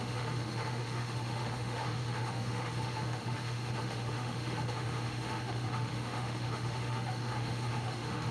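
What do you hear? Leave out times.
Atlas QC-54 metal lathe running under power: a steady electric motor hum with a continuous light clatter from the gear train.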